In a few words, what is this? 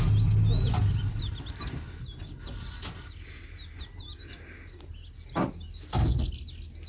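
vehicle engine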